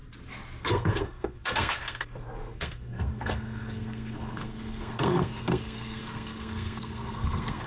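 Small metal parts clattering into the tray of a parts-washer tank and being rinsed there, over a steady hum and running liquid from the washer; the hum stops near the end.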